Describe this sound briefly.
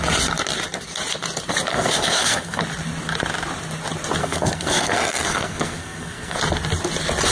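Paper rustling and crinkling as hands handle a flyer and leaf through glossy catalogue pages, with many irregular short crackles and page flips.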